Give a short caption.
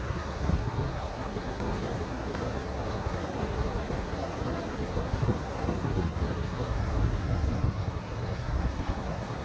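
Whitewater rapids rushing steadily over a rocky drop, with gusts of wind buffeting the microphone.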